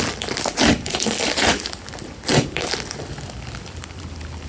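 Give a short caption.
Hands squishing, stretching and pressing a large glossy slime mixed with foam beads. The slime gives runs of sharp crackles, pops and clicks in bursts, with two short lulls.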